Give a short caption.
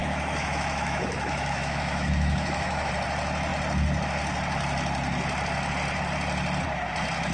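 The Rolls-Royce Merlin V12 piston engines of a de Havilland Mosquito running at idle during a ground engine test run.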